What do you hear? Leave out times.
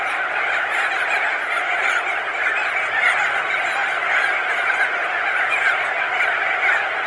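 Crested auklet colony: thousands of birds, perched and wheeling overhead, calling in a dense, unbroken chorus of overlapping calls at a steady level, heard at medium-close range.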